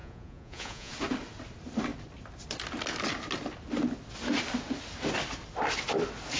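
Rustling and light knocks as a leather handbag is handled. From about the middle come footsteps across a wooden floor, roughly two a second.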